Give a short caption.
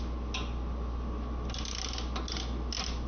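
Hand ratchet clicking in short rapid bursts, with pauses between, as the bedplate bolts of a BMW N54 engine are turned down one after another.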